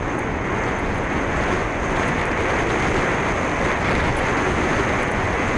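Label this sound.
RC airplane motor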